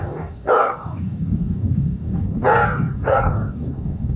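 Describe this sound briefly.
Dogs barking repeatedly, in runs of two or three barks with short pauses between.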